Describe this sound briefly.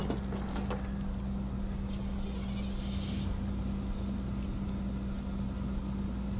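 A motor vehicle engine idling steadily, a constant low hum with no revving.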